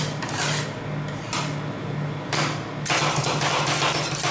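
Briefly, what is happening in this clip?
Metal spatulas chopping and scraping ice cream and cake on the steel plate of a rolled ice cream cold plate: rapid taps and scrapes of metal on metal.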